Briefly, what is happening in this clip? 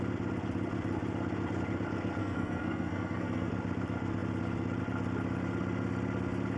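1965 Harley-Davidson XLCH Sportster's 883 cc Ironhead V-twin running under way at a steady, loud level, its engine note shifting abruptly a few times. The exhaust is heard with the clacking of its noisy valvetrain.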